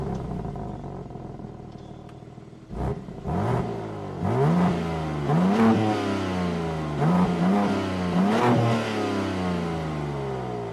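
BMW M2's S58 three-litre twin-turbo straight-six heard at the quad exhaust tips. It eases down from a fast idle, then is blipped about six times, each rev rising and falling quickly.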